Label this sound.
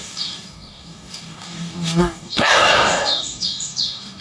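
leaf rustling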